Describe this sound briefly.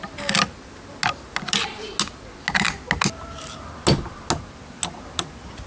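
Hammer tapping a steel punch to drive rusted shafts and pins out of an antique hand drill's cast gear frame held in a vise.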